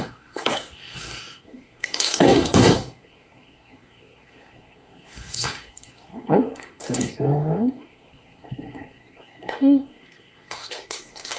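Small handling sounds of thin copper wire being bent into shape by hand: scattered light clicks and rustles, with a louder noisy burst about two and a half seconds in and a few brief murmured voice sounds.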